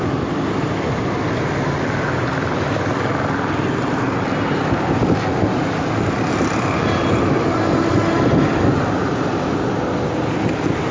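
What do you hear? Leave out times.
Steady road traffic noise.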